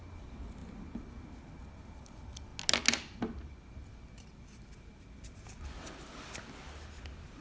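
Craft supplies, a glass jar and a plastic Mod Podge bottle, handled on a tabletop: a brief rustle at the start, then a quick cluster of sharp clicks and knocks about two and a half seconds in and one more just after, with faint small clicks later.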